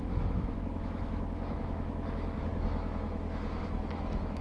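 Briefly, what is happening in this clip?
Steady wind rumble on the microphone with tyre and road noise from a road bicycle being ridden, even and unbroken throughout.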